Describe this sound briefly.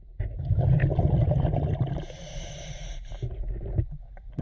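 Scuba diver breathing through a regulator underwater: a short hissing inhalation.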